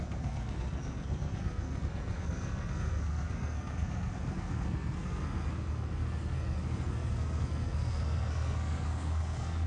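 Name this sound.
tractor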